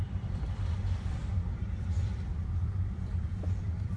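Steady low rumble of a car driving in slow city traffic, its engine and tyres heard from inside the cabin.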